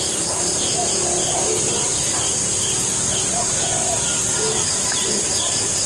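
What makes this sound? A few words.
insects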